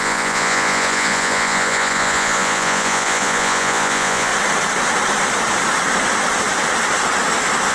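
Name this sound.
creek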